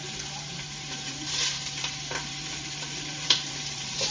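Beef searing in a hot pan: a steady sizzling hiss, with a few sharp clicks, the loudest about three and a half seconds in.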